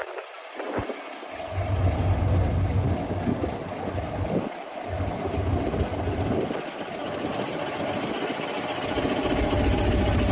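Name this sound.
truck engine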